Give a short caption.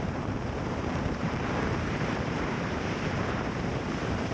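Snowmobile running at speed, almost buried under heavy wind noise on the microphone.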